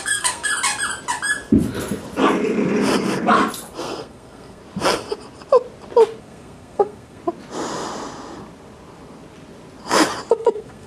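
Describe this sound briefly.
Small dogs playing and tussling over a stuffed toy.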